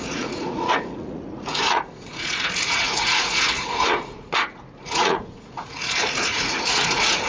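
Irregular rubbing and scraping strokes from hand work at the rear of an old steel bicycle, around the chain and coaster-brake arm: several short strokes and two longer stretches of scraping.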